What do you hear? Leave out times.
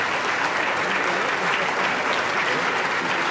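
A concert hall audience applauding steadily after an orchestral performance.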